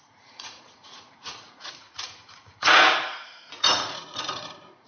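Chef's knife cutting the ends off a raw spaghetti squash on a wooden cutting board: a run of short knocks as the blade goes through the hard rind and meets the board, the loudest and longest about three seconds in.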